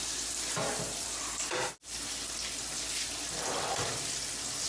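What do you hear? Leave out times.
Floured tilapia fillets sizzling in hot oil in a frying pan, a steady hiss, with scattered short knocks from the pan and utensils.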